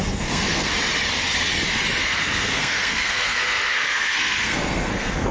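Electric locomotive-hauled intercity passenger train passing through the station at speed: a steady rush of wheels and carriages, with a high hiss that fades near the end as the train goes by.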